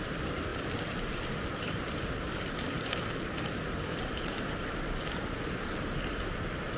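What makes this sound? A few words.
frying food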